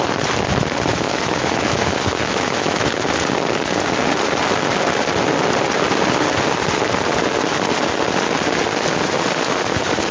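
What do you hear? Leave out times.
Heavy rain falling steadily on grass, mud, trees and open water, a dense even patter.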